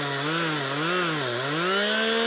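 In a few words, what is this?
chainsaw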